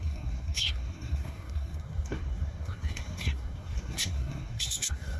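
Budgerigars chirping: a few short, sharp calls, with a quick run of three near the end, over a low steady rumble.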